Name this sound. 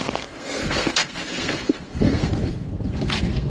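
footsteps in snow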